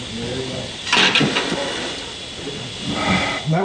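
A red-hot steel sword blade hissing as it is plunged into a quench tank, with a brief louder burst of hiss about a second in as the steel hardens.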